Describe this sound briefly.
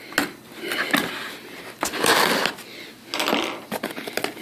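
A cardboard shipping box handled on a hard desk: scraping and sliding sounds with scattered sharp knocks and clicks as it is turned over.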